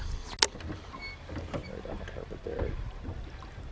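A fishing reel being handled, with one sharp click about half a second in, over a steady low rumble.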